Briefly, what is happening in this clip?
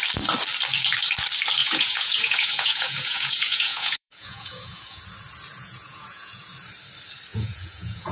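Spinach pakoras frying in hot oil in a steel kadai, a steady sizzling crackle.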